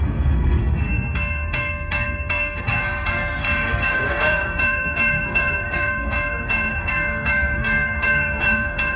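Railroad grade-crossing warning bell ringing steadily at about three strokes a second, starting about a second in, over a low rumble.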